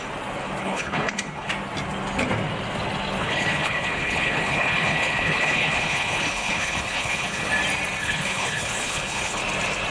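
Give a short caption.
Metal-cutting machine running steadily, cutting metal under a stream of coolant, with scattered clicks and knocks and a thin high whine.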